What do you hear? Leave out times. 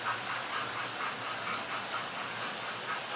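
Model trains running on a model railway layout: a sound-fitted model steam locomotive's speaker gives a steady hiss with a rhythmic chuff, over the running clatter of the models on the track.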